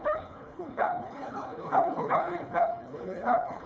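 Border collie barking as it runs an agility course: short, sharp barks, about seven in four seconds, coming every half second to a second.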